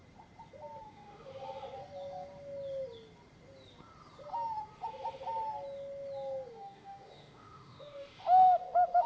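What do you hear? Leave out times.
Zebra dove (Bangkok-type perkutut) cooing: rolling, trilled coo phrases repeat throughout.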